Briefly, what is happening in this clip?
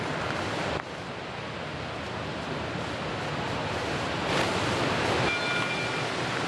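A loud, steady rush of wind on the microphone mixed with the working 2-8-2 Mikado steam locomotive.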